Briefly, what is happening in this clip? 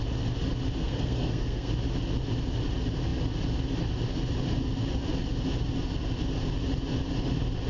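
Combine harvesting corn, heard from inside the cab: a steady engine and machine drone.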